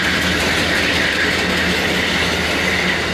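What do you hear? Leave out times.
An Amtrak GE P42DC diesel locomotive approaches and passes at speed.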